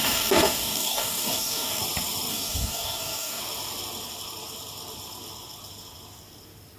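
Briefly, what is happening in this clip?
Wheels of an old genuine Lego train bogie free-spinning on plain plastic Lego axles after a flick.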